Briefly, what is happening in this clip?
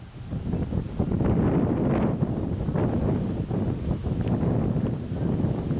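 Wind buffeting the camcorder's microphone, a steady rumbling rush with gusty swells throughout.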